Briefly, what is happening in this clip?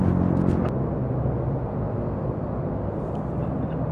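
Yamaha MT-09's inline-three with a Yoshimura R55 slip-on exhaust, running off the throttle at a quieter, steady note under wind noise.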